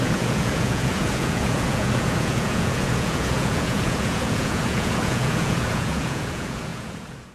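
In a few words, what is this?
stream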